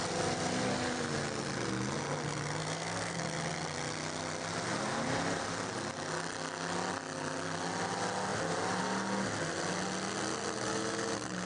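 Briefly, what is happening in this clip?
Demolition derby pickup trucks' engines revving hard, their pitch climbing and dropping over and over as they push and ram one another. Loud throughout.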